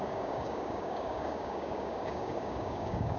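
A steady, fairly loud rumble of city noise from the street below, with a few low thumps near the end.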